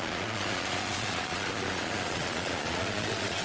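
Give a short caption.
Cat 345BL excavator's diesel engine running steadily under load, with a wavering hydraulic whine as the boom and bucket move.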